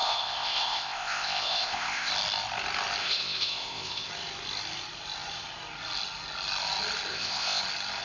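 Handheld electric massager's motor running with a steady buzz as it is pressed and moved over a person's shoulders.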